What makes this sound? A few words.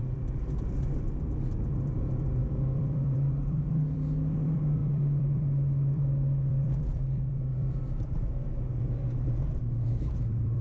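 car engine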